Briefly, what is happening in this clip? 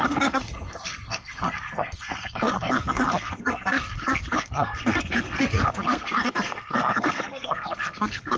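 A duck feeding on watermelon, its bill dabbling and chomping in rapid wet clicks and smacks, in spells with a few short breaks.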